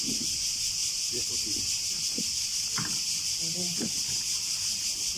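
A steady chorus of insects, heard as a dense, evenly pulsing high hiss, with a couple of faint knocks and a brief low murmur of a voice near the end.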